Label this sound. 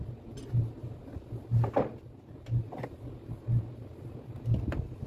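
demolition hammer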